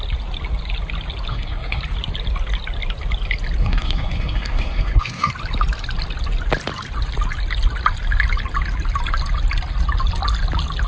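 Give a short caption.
Creek water flowing and rippling steadily.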